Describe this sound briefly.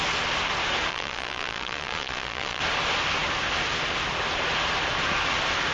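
Steady rushing noise of wind and water on a motor boat under way, with a low, even engine hum underneath.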